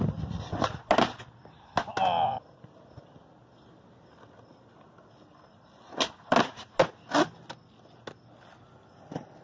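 Skateboard wheels rolling on concrete, with two clusters of sharp clacks of the wooden board and tail striking the ground, one about half a second in and another about six seconds in, as a 360 varial finger flip is done. The landing has a big tail scrape, the tail dragging on the ground because the last part of the spin is only a pivot.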